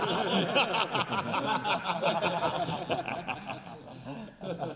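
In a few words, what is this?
crowd laughter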